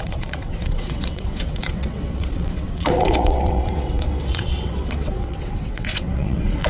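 Adhesive battery shield being peeled off inside a Vivo Y22 phone: small crackles and clicks of tape and film coming away. One sharp click about three seconds in rings briefly, and two more clicks come near the end.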